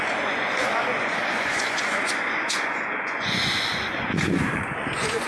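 Steady city street noise picked up on a phone microphone, with a few light clicks from the phone being handled and a brief voice about four seconds in.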